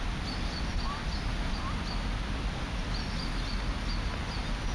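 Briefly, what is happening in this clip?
Outdoor background noise: a low, unsteady rumble with faint, short, high chirps repeating now and then.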